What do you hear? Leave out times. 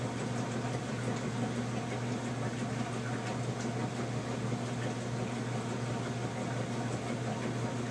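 Whirlpool Heavy Duty Super Capacity top-loading washing machine running with its lid closed: a steady rush of water under a low, even hum.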